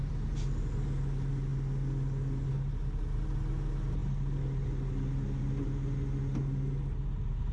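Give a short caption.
Heavy rotator tow truck's diesel engine running steadily under load while it works the winch cables.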